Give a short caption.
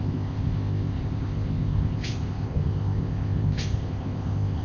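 A small engine idles steadily with a low hum, broken by a few sharp, high clicks.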